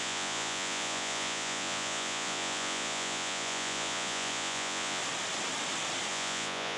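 Water pouring in thin sheets over a tall stone cascade wall and splashing into the channel below: a steady, even rush.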